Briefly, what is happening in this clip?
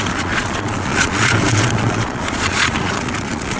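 3x3 Rubik's cubes being turned quickly by hand.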